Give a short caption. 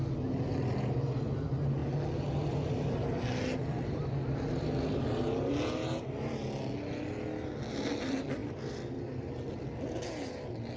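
Stock car V8 engines running together as a field of race cars circles the track, one after another passing close by, each engine note shifting in pitch as it goes past.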